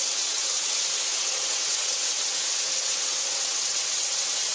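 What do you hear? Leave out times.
Mitsubishi MH-50C horizontal machining center face-milling metal blocks under flood coolant: a steady hiss of coolant spray and cutting, with a few steady tones from the spinning cutter in it.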